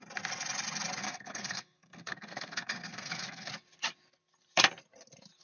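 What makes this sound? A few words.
hacksaw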